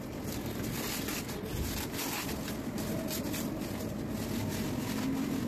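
Clear plastic wrapping on a circuit board rustling and crinkling as it is handled and pulled off, in several short crackles.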